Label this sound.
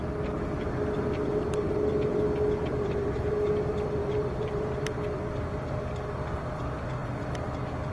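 jet engine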